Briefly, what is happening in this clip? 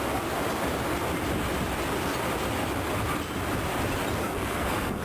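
Freight train of tank cars rolling past close by: a steady, loud rumble and clatter of steel wheels on the rails.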